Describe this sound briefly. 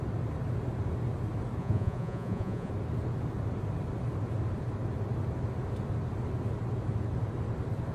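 Steady low rumbling hum with a faint hiss, unchanging throughout.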